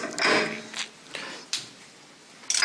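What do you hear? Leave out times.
A handful of short clinks and scrapes of metal parts being handled at a truck's wheel hub while a tanged retaining nut is fitted after the wheel bearing has been torqued.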